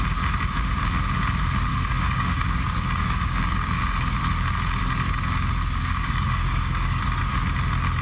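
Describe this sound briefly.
Kitfox Series 5 light aircraft's engine and propeller running steadily in flight, heard from inside the cockpit as a loud, unchanging drone.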